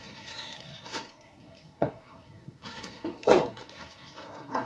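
A few scattered knocks and clatters of a ceramic plate being set down and handled on a table, the loudest about three and a half seconds in.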